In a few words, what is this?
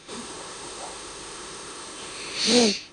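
human voice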